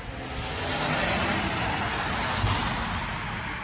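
A vehicle passing on the road: a steady rush of tyre and engine noise that swells and then fades away. There is a single low thump about two and a half seconds in.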